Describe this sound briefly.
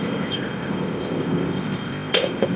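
Sharp metal clinks of a socket tool on the bolts of a car's underbody splash shield, a handful spread out, over a steady low hum.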